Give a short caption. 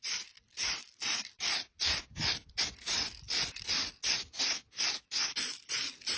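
Aerosol spray-paint can.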